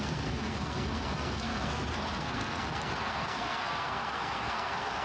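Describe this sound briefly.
Steady din of an ice hockey arena crowd, many voices blending into an even roar, with a few faint clacks of sticks and puck on the ice.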